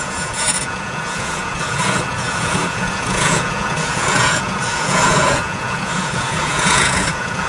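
Wood lathe turning a stair baluster with a steady low hum while a hand-held chisel cuts into the spinning wood, a scraping hiss that swells and fades about six times as the tool is worked along the piece.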